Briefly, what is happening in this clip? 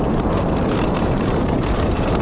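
Steady rush of wind buffeting the microphone, with rolling noise, while riding a Talaria Sting electric dirt bike.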